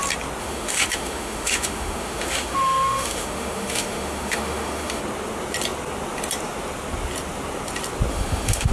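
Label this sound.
camera shutter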